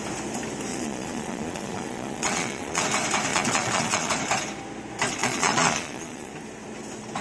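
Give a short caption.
Excavator diesel engine idling.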